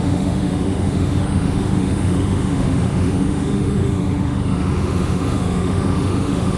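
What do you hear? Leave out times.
A Ford F-550 Super Duty truck's engine idling steadily.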